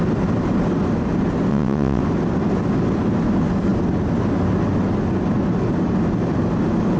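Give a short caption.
Steady low rumble of road and engine noise heard inside a moving car's cabin at cruising speed.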